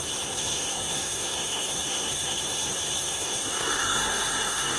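Night insect chorus, a steady high-pitched buzzing in several layers, faint. About four seconds in, a lower trill joins for a second or so.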